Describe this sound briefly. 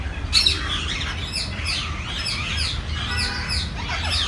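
Many birds in a zoo aviary calling at once: short, repeated squawks and chirps that overlap throughout, over a steady low rumble.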